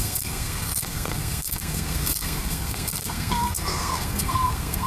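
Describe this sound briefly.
Small knife cutting through fresh coriander stems over a wet banana leaf, light crisp cuts at irregular intervals.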